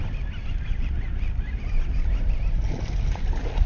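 Steady wind noise buffeting the microphone over choppy open water, with the water lapping.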